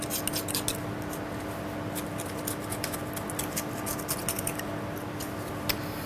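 Oyster knife scraping and clicking against an oyster shell as the meat is cut free: a run of faint small clicks and scratches, over a steady low hum.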